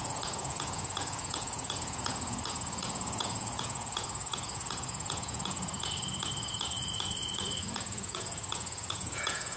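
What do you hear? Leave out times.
Golf ball bouncing on the steel head of an 8-pound sledgehammer.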